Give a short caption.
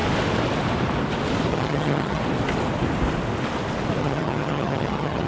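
Whitewater rapids rushing steadily around an open canoe at water level.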